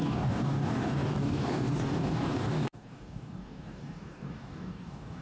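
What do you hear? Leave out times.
Steady engine hum and road rumble heard from inside a moving car.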